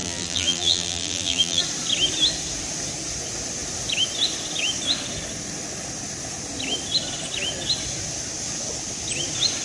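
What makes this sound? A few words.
bird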